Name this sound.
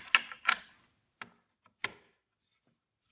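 cordless drill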